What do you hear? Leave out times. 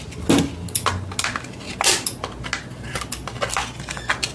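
Scissors cutting around a PET plastic bottle: a string of sharp, irregular snips and clicks from the thin plastic.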